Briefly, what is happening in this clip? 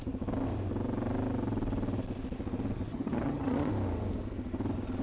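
Dirt bike engine running loud under load, its pitch rising and falling as the throttle is opened and eased over a rutted dirt track.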